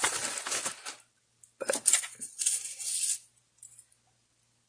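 Rustling and crinkling of packaging being handled, in two bursts: the first about a second long, the second about a second and a half, followed by a few faint ticks.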